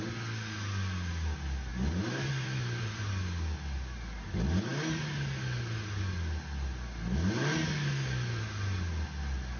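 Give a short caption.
Mitsubishi Lancer Evolution VIII MR's turbocharged 4G63 inline-four, a G-Force built complete engine, idling steadily, heard from inside the cabin.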